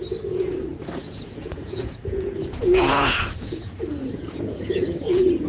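Domestic pigeons cooing over and over, with short high chirps recurring, and one loud short call about three seconds in.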